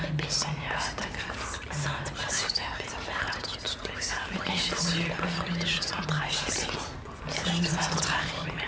Some people praying into the "Abbaye de La Cambre" in Brussels, Belgium.
They are praying "Je vous salut Marie" (in French).
Sound recorded by a MS setup Schoeps
Microphone CCM41+CCM8
Sound Devices 302 mixer
MS is encoded in STEREO Left-Right
recorded in Brussels in 2008